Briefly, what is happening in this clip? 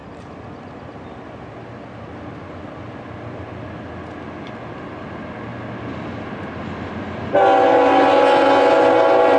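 A Norfolk Southern freight train led by a GE ET44AC diesel locomotive approaches with a rumble that grows steadily louder.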